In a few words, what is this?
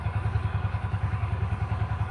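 engine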